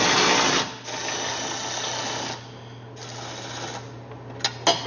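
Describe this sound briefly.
Power tool fitted with a 10 mm socket, running to back out bolts: one long run.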